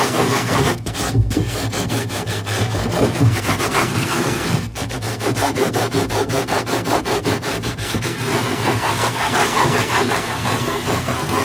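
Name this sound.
scrubbing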